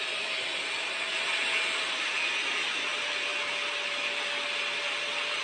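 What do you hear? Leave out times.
DeWalt angle grinder running steadily and cutting into a sheep's horn.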